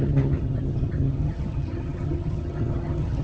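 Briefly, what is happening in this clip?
Inside a moving Brisbane suburban electric train: steady low rumble of the carriage running on the track.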